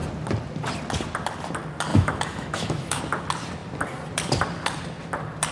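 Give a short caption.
Table tennis rally.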